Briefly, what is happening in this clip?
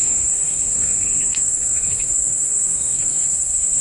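Steady, high-pitched drone of a chorus of insects, with a few faint chirps and clicks over it.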